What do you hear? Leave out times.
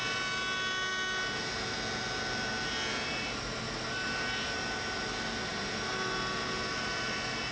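CNC machining centre (DMG Mori DVF 5000) with its spindle running and an end mill taking light 3D-surfacing and floor-finishing passes in a metal part: a steady machine hum with a high cutting whine of several tones that shift slightly as the tool moves along the surface.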